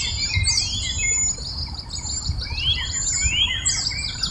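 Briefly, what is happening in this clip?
Several small birds chirping and trilling, many quick overlapping calls and short falling whistles, over a faint low rumble.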